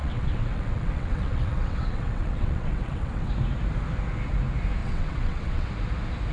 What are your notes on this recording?
Sitting under a tree, Environmental sounds, Traffic Sound, Binaural recording, Zoom H6+ Soundman OKM II